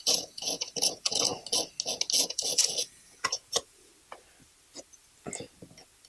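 A pointed metal pick scraping the metal back of a guitar potentiometer casing in quick repeated strokes, about four a second. Partway through it drops to a few scattered scrapes and ticks, then picks up again near the end. The scraping roughens a fresh spot so solder will take for a new ground connection.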